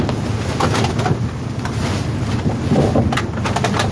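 Plastic trash bags crinkling and rustling with scattered sharp clicks as someone rummages through them inside a metal dumpster. A short, low, coo-like sound comes about three seconds in.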